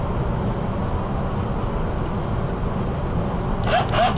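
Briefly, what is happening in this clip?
Plastic wheel-well liner being handled and scraped as it is fitted back into place.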